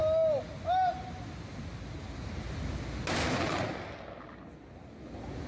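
A single ceremonial salute shot or volley a bit over two and a half seconds in, sharp and loud, its echo dying away over about a second. Before it comes a shouted two-part call, a long falling note then a short one, and the same call starts again at the end.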